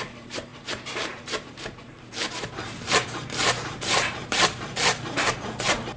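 Chef's knife chopping ponnanganni (dwarf copperleaf) greens on a cutting board: quick, even strokes about three a second, louder in the second half, stopping just before the end.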